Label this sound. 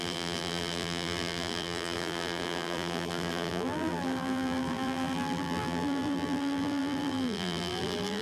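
aircraft engine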